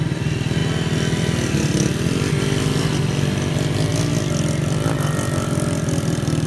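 Small motorcycle engines running steadily with a fast, even putter as the bikes ride through shallow river water.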